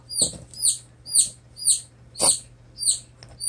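Newly hatched chick peeping: a steady run of high, slightly falling peeps, about two a second.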